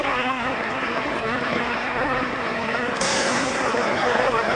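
Heavy truck's diesel engine running at low revs while it manoeuvres slowly, with a steady hum. A sudden hiss begins about three seconds in.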